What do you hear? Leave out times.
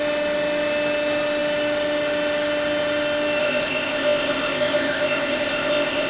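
Bend-test press running with a steady hum as its round former slowly forces welded test strips into a U-bend: a guided bend test of the welds.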